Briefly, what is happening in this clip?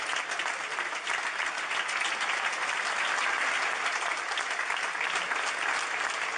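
Theatre audience applauding steadily, a dense sustained clapping from a large crowd.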